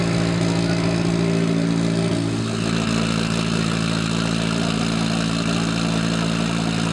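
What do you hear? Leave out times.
Tuned Mitsubishi Lancer Evolution VIII MR FQ-320's turbocharged four-cylinder engine idling, loud and steady, through a side-exit exhaust.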